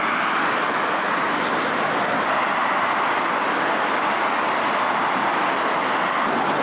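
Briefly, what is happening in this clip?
Steady road traffic noise from a busy multi-lane avenue, a continuous rush of passing cars, while a tram runs toward the microphone along its track.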